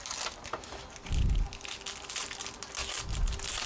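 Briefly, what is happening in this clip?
Foil wrapper of a trading card pack crinkling and tearing as it is pulled open by hand, with scattered crackles throughout. Two dull thumps of handling come through.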